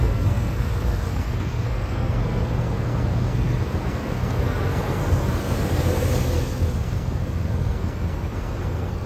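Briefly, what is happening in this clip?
Heavy rain pouring steadily, with cars driving through floodwater and throwing up spray that swells the hiss now and then, over a continuous low rumble.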